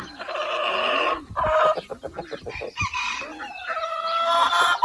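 Barnyard chickens calling: a rooster crowing and hens clucking, in a mix of short notes and longer calls, with a long held call near the end.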